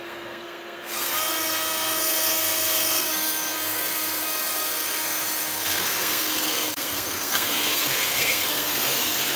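Cordless drill starts up about half a second in and runs steadily, spinning a worn flap-sander wheel; the motor gives a steady whine over the noise of the wheel.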